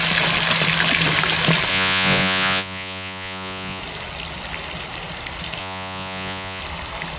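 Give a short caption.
Rain falling: a steady hiss of many small drop ticks, with a faint low hum underneath.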